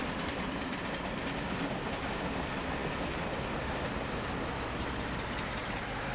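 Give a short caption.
A train of coaches running past and away, wheels clattering, with the steady hum of a diesel engine that sounds like a class 37 locomotive (English Electric V12) on the rear.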